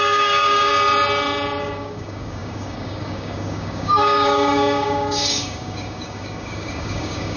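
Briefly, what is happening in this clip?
Diesel locomotive horn.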